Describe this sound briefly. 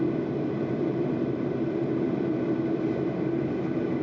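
Steady cabin drone inside a stationary Boeing 737-800, a constant low hum with no rise or fall.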